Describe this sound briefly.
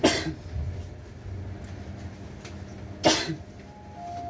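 Steady low rumble of a Seoul subway Line 7 train car under way, heard from inside.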